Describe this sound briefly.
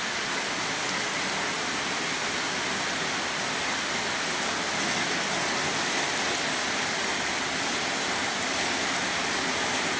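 Steady rain falling on roofs and trees, an even hiss throughout.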